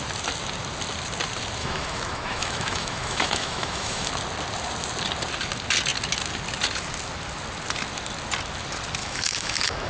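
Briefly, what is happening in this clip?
Wood campfire burning under a grill grate, crackling with scattered sharp pops.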